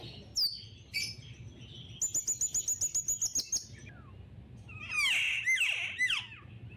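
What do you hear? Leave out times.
Sulawesi myna (raja perling) calling loudly: a varied run of short whistles, upward and downward sweeps and harsh chattering notes.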